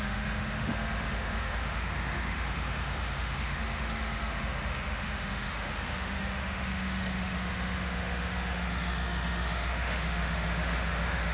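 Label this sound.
diesel locomotive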